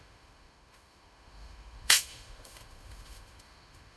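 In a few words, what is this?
knocks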